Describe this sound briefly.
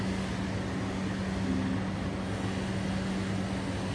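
Rug-cleaning machine running steadily: a constant motor hum with an even hiss over it.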